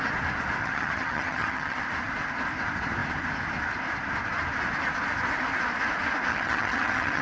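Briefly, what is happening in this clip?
A very large flock of domestic ducks quacking together, their calls merging into a loud, steady din with no single call standing out.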